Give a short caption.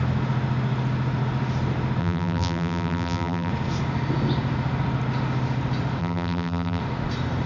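Harbourside city ambience: a steady low mechanical hum with the sound of vehicles, a faint steady high tone above it, and scattered light ticks and clicks.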